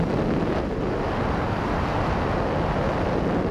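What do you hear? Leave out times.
Loud, steady rush of wind buffeting a camera microphone mounted outside a glider's canopy in flight, heavy in the low end.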